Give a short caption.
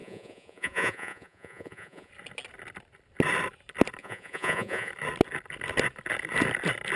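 Trekking pole tip knocking and scraping against the frozen cap of a plastic water bottle in the snow.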